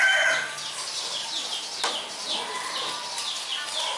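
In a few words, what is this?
rooster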